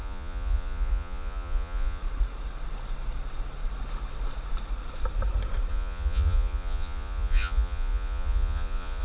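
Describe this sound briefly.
Steady low rush of river water around a solo whitewater canoe, with a few separate knocks of a paddle against the hull.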